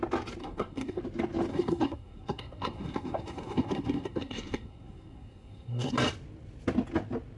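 Plastic clicking, scraping and rattling as hands work at the top of a Saeco Xsmall espresso machine, with a sharper knock about six seconds in.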